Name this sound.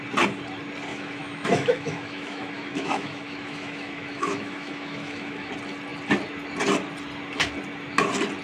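spoon on pan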